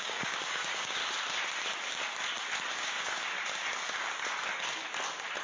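Audience and panel applauding, loud and sustained, dying away near the end.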